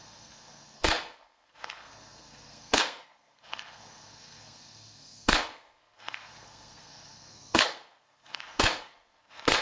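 Springfield XDM 5.25 .40-caliber semi-automatic pistol fired six times in slow, aimed single shots, one to two and a half seconds apart, the last three closer together.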